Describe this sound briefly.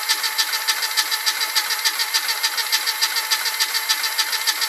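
Starter motor cranking a rebuilt Classic Mini 1380 A-series engine with its spark plugs out.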